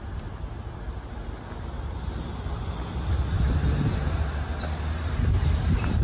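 A road vehicle passing close by: a low rumble that builds and is loudest about five and a half seconds in, with a faint high squeal, then cuts off suddenly near the end.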